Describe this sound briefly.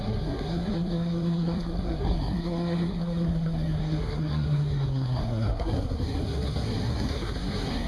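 Tow boat's engine running steadily at speed, with wind and wake noise.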